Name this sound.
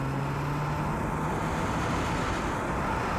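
car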